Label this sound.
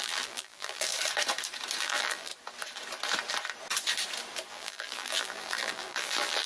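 paper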